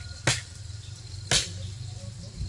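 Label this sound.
hoe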